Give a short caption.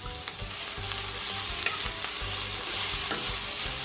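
Beef strips and vegetables sizzling in a nonstick wok while a wooden spatula stirs them.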